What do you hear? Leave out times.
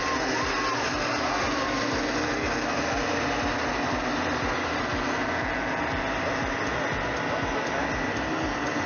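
Racing karts' engines heard from trackside as a distant pack: a steady drone, with a few faint rising and falling whines as they rev through corners.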